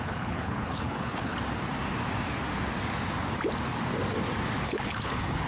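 Hooked crucian carp splashing at the water's surface as it is drawn in to the bank: two short splashes, about three and a half and five seconds in, over a steady background hiss.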